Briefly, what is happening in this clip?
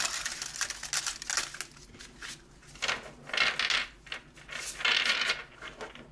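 A deck of tarot cards being shuffled by hand.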